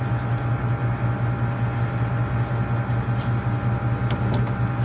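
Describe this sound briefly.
Amana packaged window air conditioner running with its compressor on: a steady low hum with a few fainter steady tones above it.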